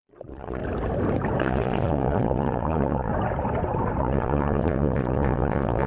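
Steady road and engine noise of a car being driven, heard inside the cabin. It fades in quickly about a third of half a second in.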